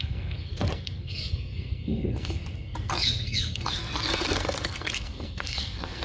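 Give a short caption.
Toy remote-control stunt car driving over brick paving.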